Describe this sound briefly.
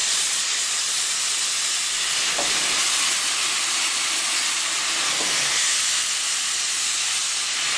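Steady hiss of steam escaping around the cylinders of narrow-gauge steam locomotives NM25 and W934.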